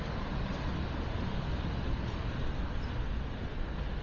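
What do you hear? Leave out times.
City street traffic on a rain-wet road: cars running past with a steady hiss, and faint small ticks now and then.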